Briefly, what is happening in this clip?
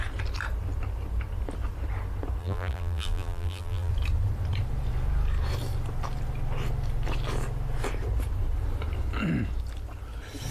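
Close-miked chewing and biting of a mouthful of rice and stir-fried water spinach, with many small crunchy, wet clicks, over a low steady hum.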